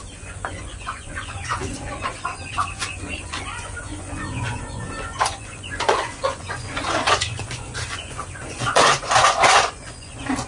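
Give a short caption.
Broiler chickens clucking.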